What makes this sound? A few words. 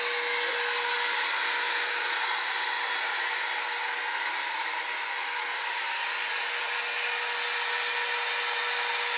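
shop vacuum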